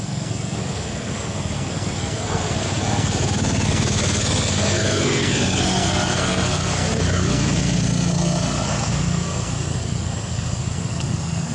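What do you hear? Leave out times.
A passing engine.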